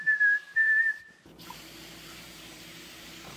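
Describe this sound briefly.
A man whistling a tune in short, gliding notes.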